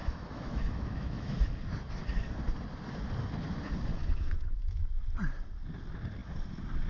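Strong gusting wind buffeting the camera microphone in 30–40 knot conditions, a heavy low rumble that surges and eases, with breaking surf underneath. About four and a half seconds in, the hiss drops out briefly while the rumble gets louder.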